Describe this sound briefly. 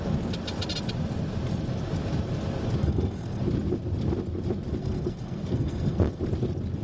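Beechcraft Bonanza's engine and propeller running at low power, heard inside the cabin during the ground roll on a grass strip, with a steady rumble and the airframe rattling and knocking over the rough turf.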